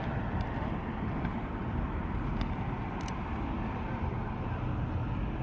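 City street traffic noise: a steady rush of cars going by, with a few faint clicks.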